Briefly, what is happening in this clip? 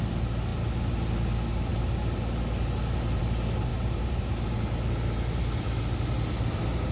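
Steady drone of a Cessna 172's piston engine and propeller heard from inside the cabin on approach, an even hum with a constant low note.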